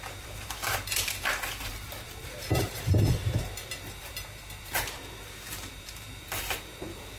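Soft, scattered knocks and rustles of red bell pepper (tatashe) pieces being handled and dropped into a plastic blender jar full of chopped tomatoes.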